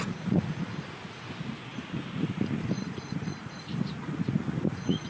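Electric twelve-rotor RC multicopter (dodecacopter) hovering low, its propellers and motors making a steady whirring noise.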